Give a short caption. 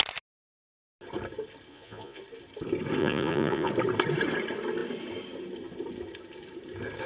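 Scuba regulator breathing heard underwater.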